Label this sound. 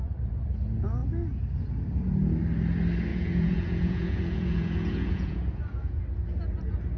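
engine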